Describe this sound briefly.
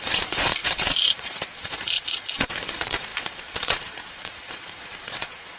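Air rifle pellet shots at a paper target.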